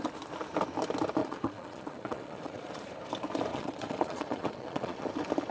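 Traxxas TRX-4 scale rock crawler clambering up a rock face: its tyres and chassis make an irregular patter of clicks and knocks against the stone.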